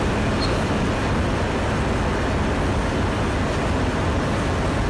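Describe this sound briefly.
44 class and 442 class diesel locomotives running slowly past at close range, their engines giving a loud steady rumble.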